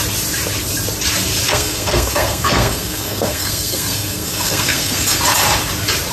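A senior dachshund eating soft homemade food from a bowl: irregular wet eating noises, the loudest about five seconds in.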